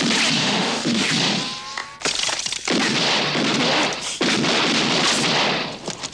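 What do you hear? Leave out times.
Heavy handgun gunfire.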